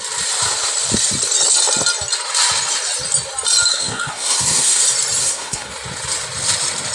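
Light trucks' engines running as they drive slowly past close by, with a few sharp scrapes and clinks of a shovel pushing broken beer bottles and cardboard across the asphalt.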